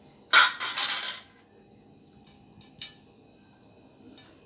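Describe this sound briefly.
Steel spoon scraping and clinking against a steel idli-stand plate and a serving plate as freshly steamed idlis are lifted out.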